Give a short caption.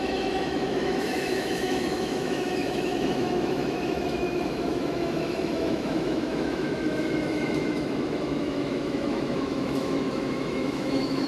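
New York City IRT subway express trains, including a 3 train, running through the station on the center tracks: a loud, steady rumble of wheels on rail with clickety-clack.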